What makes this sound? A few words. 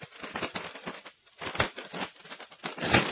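card packaging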